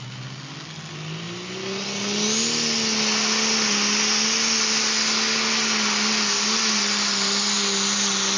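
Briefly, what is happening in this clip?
John Deere super stock pulling tractor engine.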